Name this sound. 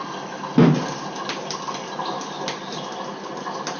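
teapot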